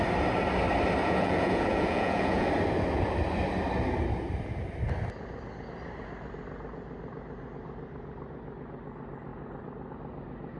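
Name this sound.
diesel locomotive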